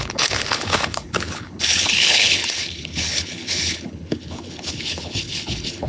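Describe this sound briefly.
Close-up packing sounds: paper sheets crinkling and tearing, with many sharp clicks and taps from small plastic storage boxes and their snap-clip latches.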